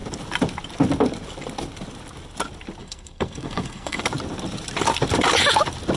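Split firewood knocking and shifting as a truck-bed cargo unloader drags the load toward the tailgate, with scattered knocks and a louder clatter about five and a half seconds in.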